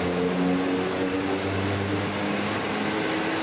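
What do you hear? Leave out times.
Passenger train hauled by an EP09 electric locomotive running past at speed.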